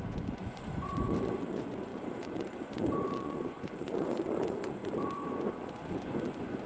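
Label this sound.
crossing signal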